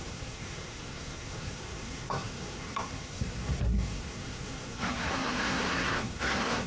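Wooden jack plane set down with a few light clicks and one dull thump, then slid over 220-grit sandpaper glued to a flat tile. Near the end come two short sanding strokes of the wooden sole, a longer one and then a brief one, as the sole is being flattened.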